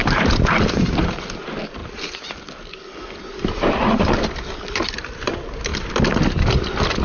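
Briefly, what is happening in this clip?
Mountain bike descending a rocky dirt trail: tyres rumbling and the bike clattering and knocking over rocks and roots.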